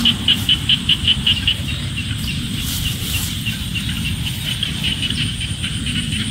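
A small animal calling: a quick, even series of high-pitched chirps, about five a second, for about two seconds, then fainter chirps that keep on.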